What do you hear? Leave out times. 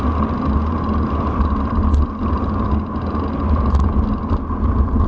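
Mountain bike ridden along a dirt track, heard through its onboard camera: a steady low rumble of wind and tyre noise with a constant hum, and a few faint clicks from the bumps.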